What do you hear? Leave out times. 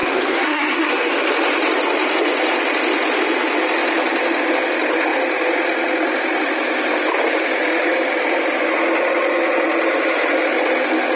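JCB 3DX backhoe loader's diesel engine running steadily while the backhoe digs soil, with a few scattered knocks from the bucket and arm.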